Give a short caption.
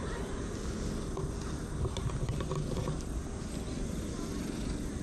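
Wind rumbling on an action camera's microphone.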